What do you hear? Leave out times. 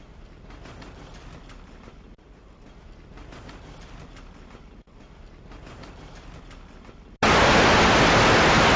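Shopping-cart wheels rattling and clattering over a hard floor.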